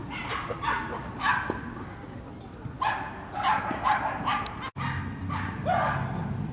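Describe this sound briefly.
Dog barking repeatedly in short runs.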